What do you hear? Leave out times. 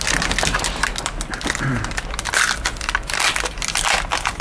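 Foil wrapper of a Panini Totally Certified trading-card pack being torn open and crinkled by hand.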